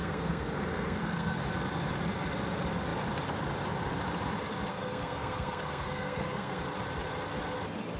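A treadmill running with a motorised LEGO Technic truck driving on its belt: a steady mechanical whir of the treadmill motor and belt mixed with the model's motors and gears. The whir turns duller near the end.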